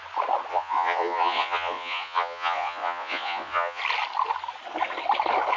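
Hands squelching and splashing in shallow muddy water, an irregular run of short wet slaps and gurgles.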